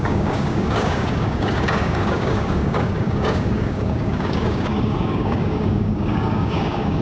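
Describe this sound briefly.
Demolition site noise: tracked excavators running steadily, with clanking and crashing of metal and debris as the building is pulled down.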